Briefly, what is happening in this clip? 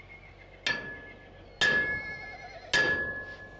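Hammer striking a 2 7/8-inch steel pipe post, made of used oilfield pipe, to knock it snug into place.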